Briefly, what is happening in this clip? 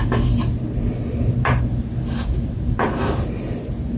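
Silicone spatula scraping and tapping against a nonstick frying pan as a grilled cheese sandwich is pushed around in it: a few faint, scattered scrapes and taps over a faint low hum.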